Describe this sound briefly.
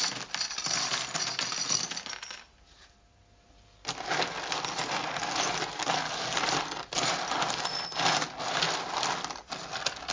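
Old metal coins clinking.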